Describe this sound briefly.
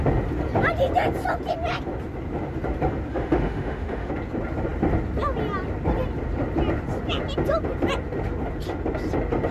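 Grizzly River Run raft ride's lift conveyor clattering steadily as the raft is carried up the lift hill.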